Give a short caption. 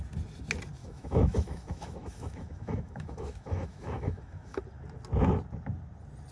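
Hand tools clicking and knocking irregularly against metal parts in a car engine bay.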